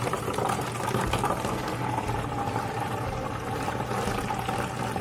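A thin stream of liquid pouring steadily through a plastic funnel into a plastic bottle as the bottle fills.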